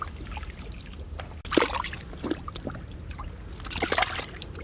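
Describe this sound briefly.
Snakehead fish thrashing in shallow muddy water inside a clay hole trap, making irregular splashes and sloshes.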